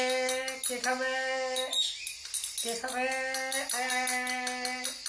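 Baby cockatiels' begging calls during spoon feeding: a buzzing, steady-pitched call held about a second at a time, four bouts with a short break about halfway. A sharp high downward chirp comes at the start.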